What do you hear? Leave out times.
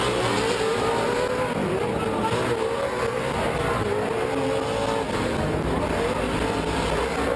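Several Pro2 short-course off-road race trucks with V8 engines racing at once, their engines revving and their pitch rising and falling as they accelerate and lift.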